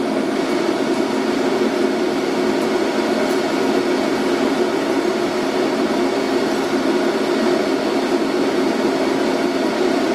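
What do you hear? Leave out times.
Steady electrical and ventilation hum inside a Centram low-floor tram's cab while the tram stands still, with a low droning tone and a fainter high whine held at a constant pitch.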